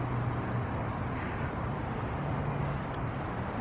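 Steady outdoor background noise with a faint low hum, like distant traffic, and two small clicks near the end.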